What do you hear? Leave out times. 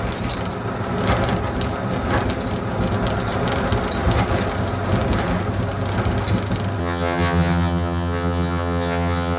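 ČD class 854 diesel railcar running at speed, heard from its driving cab: a steady engine hum over the rumble and clicking of the wheels on the rails.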